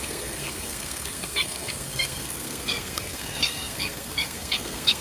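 A bird calling, a quick series of about ten short chirping notes, roughly three a second, starting about a second in.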